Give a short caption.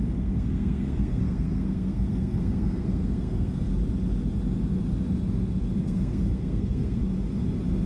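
Steady low rumble of jet engines and rushing air heard inside the cabin of a Boeing 737 on final approach, with a constant hum underneath.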